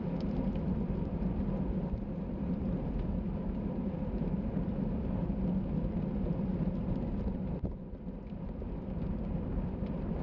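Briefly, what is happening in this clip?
Wind buffeting the microphone of a camera on a road bike at racing speed.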